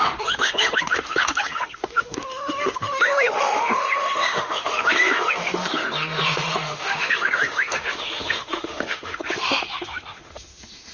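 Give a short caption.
A farmyard flock of chickens, with geese and ducks among them, clucking and calling busily around feed.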